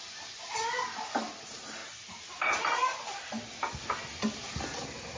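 Rice sizzling in hot oil and seasonings in a stainless steel pot while a wooden spoon stirs it, knocking and scraping against the pot, with a louder sizzling burst about two seconds in.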